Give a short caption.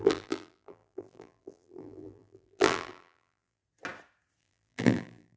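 Handling of a stand mixer with a stainless steel bowl.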